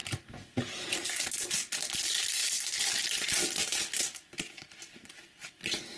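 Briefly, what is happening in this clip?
A foil trading-card booster packet being torn open and crinkled.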